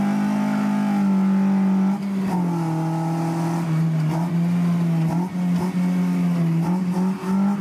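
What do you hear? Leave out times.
Toyota BEAMS 3S-GE four-cylinder engine of an AE86 drift car, heard from inside the cabin, held high in the revs.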